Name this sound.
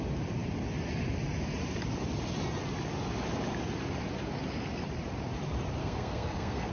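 ocean surf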